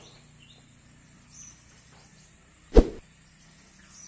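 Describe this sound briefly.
Small birds chirping in quick, continuous runs over a steady high-pitched drone.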